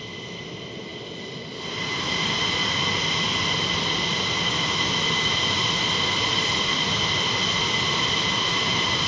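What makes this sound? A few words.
jet engine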